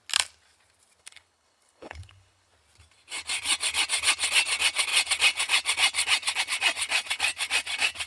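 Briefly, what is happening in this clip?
Agawa Boreal21 folding bow saw cutting through a log in three bouts of quick, rhythmic push-and-pull strokes, with short pauses between them. A few single knocks of wood fall in the pauses.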